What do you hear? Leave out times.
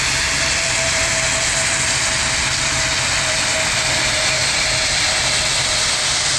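Steady rumble and hiss of busy road traffic mixed with the jet engines of an Air India Airbus A320 on final approach.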